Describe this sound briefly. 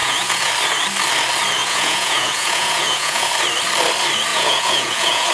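Small battery-powered electric mini chainsaw (Tool Life, from Temu) starting abruptly and cutting through a thick woody vine about 3 inches across. Its motor and chain give a high whine that wavers up and down in pitch as the chain bites.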